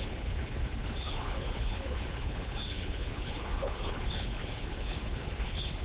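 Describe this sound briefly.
Insects singing on a summer night, a steady high-pitched hum. Faint short chirps are scattered through it.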